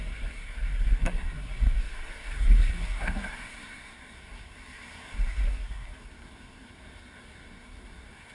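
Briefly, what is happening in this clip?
Boat trailer being towed across the sand by a car, heard from on board the boat.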